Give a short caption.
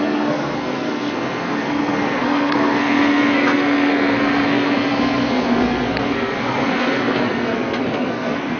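Road traffic.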